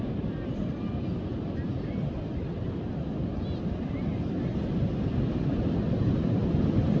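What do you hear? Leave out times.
Ocean surf breaking on a sandy beach.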